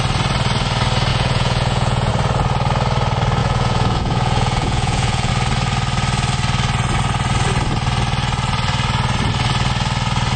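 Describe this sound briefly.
Kirloskar 15 hp power tiller's single-cylinder diesel engine running steadily under load while rotary tilling soil.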